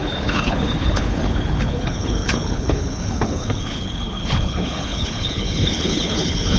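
Dakar TER commuter train on the tracks below, its wheels squealing in high, steady tones over a low rumble. The squeal sets in about two seconds in and grows louder near the middle.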